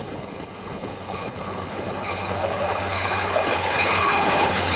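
Diesel locomotives of a Canadian National freight train passing close at speed: a steady engine drone and rumble that grows louder as they go by, with thin high steady tones over it from about two seconds in.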